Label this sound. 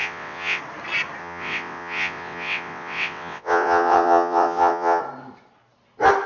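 dog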